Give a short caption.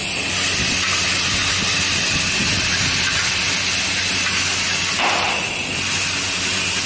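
Vibratory bowl feeder of a screw-and-washer assembly machine running: a steady hiss with a low, even hum, as the screws and washers rattle along its tracks.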